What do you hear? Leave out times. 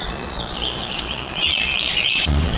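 Wild birds calling.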